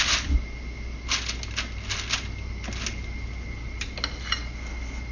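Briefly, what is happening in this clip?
Metal fork and spoon clinking against each other and tapping the mixing bowl as soft scone dough is scooped out and dropped in lumps onto a baking sheet.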